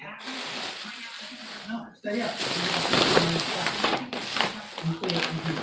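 Plastic shopping bag rustling and crinkling as items are dug out of it, in two stretches: a softer one, then after a brief break a louder, denser rustle with sharp crackles.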